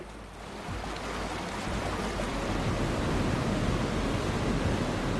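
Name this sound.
river rapids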